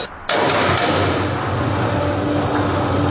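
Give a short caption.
Electric overhead crane's motors running, a steady whine made of several held tones.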